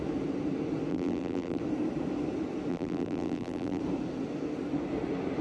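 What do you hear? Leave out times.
Madrid Metro Line 6 electric train pulling out of an underground station.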